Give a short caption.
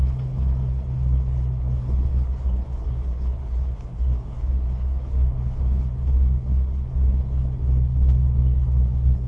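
Steady low rumble of a ride on a Doppelmayr chairlift, heard from the chair under its closed bubble hood.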